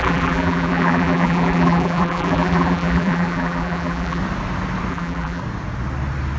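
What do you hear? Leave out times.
A road vehicle passing by.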